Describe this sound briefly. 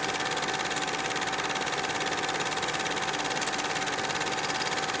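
Super 8 film projector running: a steady mechanical whirr with a constant hum that does not change across the scene cuts.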